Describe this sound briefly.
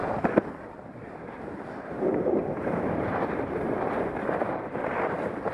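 Skis scraping and hissing over packed, bumpy snow during a downhill run, swelling and easing with each turn, with wind buffeting the microphone.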